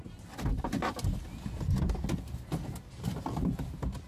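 Irregular knocks, thumps and rustling inside a van's cabin as people climb out of the front seats.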